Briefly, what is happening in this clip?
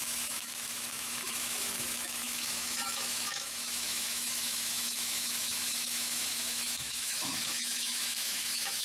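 Cubed round steaks sizzling in hot oil in a cast iron skillet as more raw steaks are laid into the pan, with a few sharp clicks of metal tongs.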